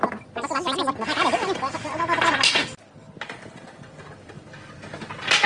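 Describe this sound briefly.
A run of sharp knocks and clicks as wooden pieces are handled and set in place.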